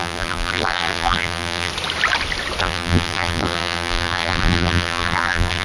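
Water lapping and splashing against a kayak's hull, with irregular drips and small splashes, and a low rumble of wind on the microphone.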